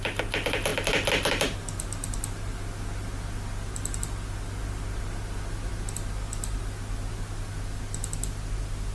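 Computer keyboard typing in a quick run of keystrokes for about a second and a half, then a few light scattered clicks, over a steady low hum from the running PC.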